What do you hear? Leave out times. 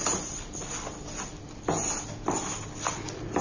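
A hand mixing crumbly gram-flour and rice-flour dough in a stainless steel bowl, fingers scraping and knocking against the metal in irregular strokes as water is worked in little by little.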